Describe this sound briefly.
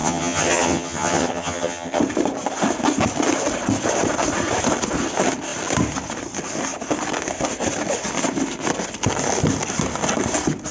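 Glossy slime being mixed and squished by hand, a dense run of sticky clicks and crackling pops.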